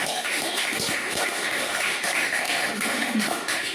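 A small audience clapping, the claps uneven and overlapping.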